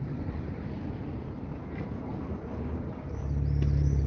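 Low engine rumble of a nearby motor vehicle, growing louder about three seconds in.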